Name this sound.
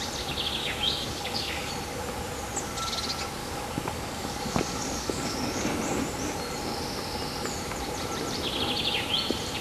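songbird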